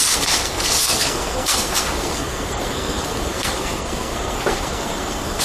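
Brief scraping swishes and a sharp tap as a woven fan is worked at a large griddle where a cassava flatbread cooks over a wood fire, followed by a few lighter clicks about a second apart, over a steady low hiss.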